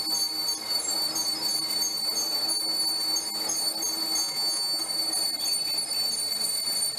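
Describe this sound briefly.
Metal lathe turning a forged steel flange ring, giving a steady high-pitched whine over a lower running hum.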